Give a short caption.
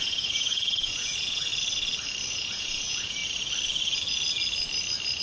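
Night chorus of crickets, a steady high chirping in a regular pulsing rhythm.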